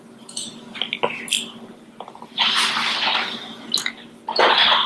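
Paintbrush tapping lightly on wet watercolour paper, a few faint taps, then two spells of soft swishing noise about a second long each.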